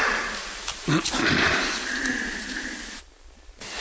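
A pause in a recorded talk: steady room hiss, with a faint short vocal sound about a second in.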